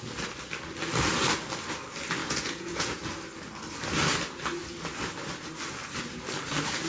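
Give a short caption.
A ribbed carpet-cleaner hose being coiled and pushed into a fabric storage bag: irregular rustling and scraping handling noise.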